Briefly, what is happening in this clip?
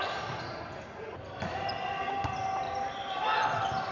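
Volleyball being hit and bouncing during play, a few sharp smacks.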